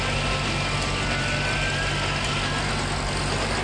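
Old sawmill's power engine running steadily, a constant low drone with no break.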